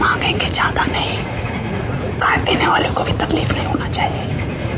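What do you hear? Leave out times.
Men talking in low, whispered voices, in four short bursts with pauses between them.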